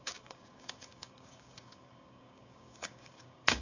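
Baseball cards being handled and slid into rigid plastic toploaders: a scatter of light plastic clicks and card-on-plastic slides, several in the first second or so and the sharpest one near the end.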